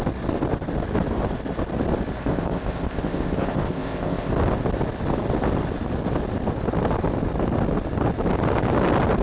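Wind buffeting an action camera's microphone on a BMW R1250 GSA motorcycle cruising at speed, with the motorcycle's running mixed into the steady rushing noise.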